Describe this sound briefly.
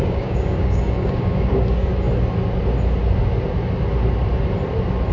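Seibu 10000 series limited-express train running at steady speed, heard from inside the car above the line breaker: a continuous low rumble of wheels and running gear with a steady hum.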